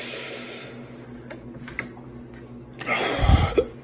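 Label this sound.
breathing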